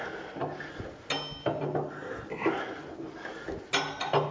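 Hand tap being turned with a tap wrench, cutting threads for boiler stays in a traction engine's steel firebox plate: scraping and clicking of the tap in the steel, with two sharp ringing metallic clinks, about a second in and near the end.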